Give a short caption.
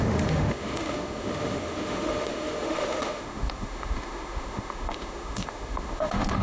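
Bare feet walking on a sandy wooden boardwalk.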